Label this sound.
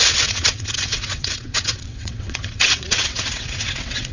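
dog toy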